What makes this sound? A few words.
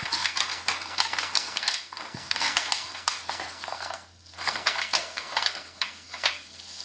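paper towel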